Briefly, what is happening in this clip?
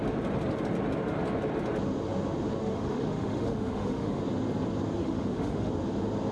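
Pilatus Railway Bhe 1/2 electric rack railcar running on the Locher rack, heard from inside the cab: a steady, loud running noise of drive and cog gearing on the rack.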